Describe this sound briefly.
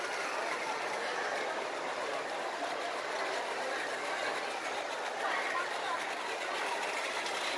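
Battery-powered Plarail toy trains running along plastic track with a steady clatter, over the chatter of children and other voices.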